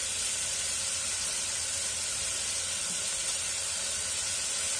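Spice paste frying in oil in a pan, a steady sizzling hiss.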